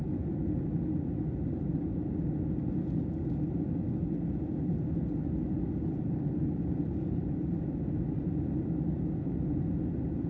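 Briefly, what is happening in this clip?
Steady engine and airflow noise inside a passenger airliner's cabin in flight: an even low rumble that does not change.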